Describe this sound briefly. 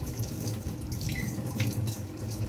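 Water running from a kitchen tap into a sink, steady throughout, with scattered light knocks and clinks.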